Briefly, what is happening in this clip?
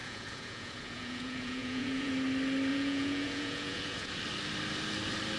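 A car's engine under hard acceleration, its note rising again and again as it pulls up through the gears, over steady wind and tyre noise.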